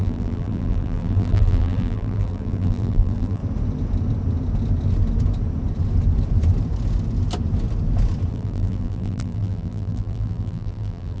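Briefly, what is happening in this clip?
Car driving, with its engine and road rumble heard from inside the cabin.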